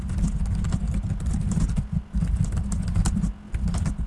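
Rapid typing on a computer keyboard: a fast, continuous run of keystrokes broken by two short pauses.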